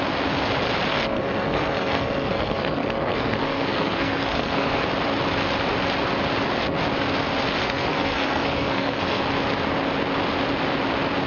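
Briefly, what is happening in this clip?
Airflow rushing over the onboard camera of a SkyWalker 1900 FPV plane in flight, with the faint steady hum of its electric motor and propeller underneath.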